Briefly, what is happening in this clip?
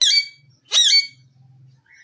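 Ringneck parakeet giving loud, sharp screeching calls, each falling steeply in pitch.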